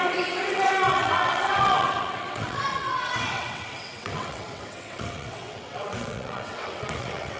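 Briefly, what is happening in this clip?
A basketball game on a hardwood gym floor: the ball bouncing as it is dribbled.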